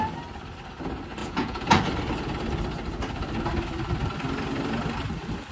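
Hindustan tractor's diesel engine running slowly at low revs, a steady low rumble, with a sharp metallic knock about one and a half seconds in.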